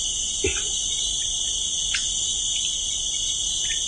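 Steady night chorus of crickets, a continuous high-pitched trill, with one soft knock just under a second in.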